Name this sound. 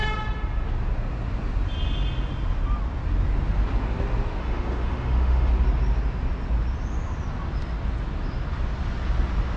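traffic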